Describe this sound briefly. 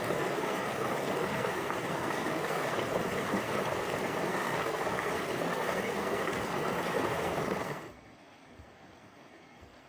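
Creek water rushing over rocks in a small cascade, heard close up as a loud, steady rush.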